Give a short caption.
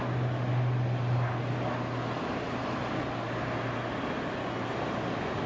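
Steady jet engine noise from a Boeing 777-300ER's GE90 turbofans.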